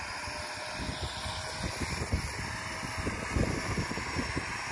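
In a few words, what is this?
pond vacuum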